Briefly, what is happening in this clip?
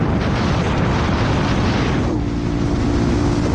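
Honda CRF450X supermoto's single-cylinder four-stroke engine running at road speed, mixed with heavy wind noise on the microphone. A few times the rush drops away briefly, leaving a steadier, lower engine note.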